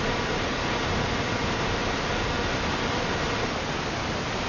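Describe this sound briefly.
Steady loud hiss of static with a few faint steady tones under it, unchanging throughout, with no speech or other events.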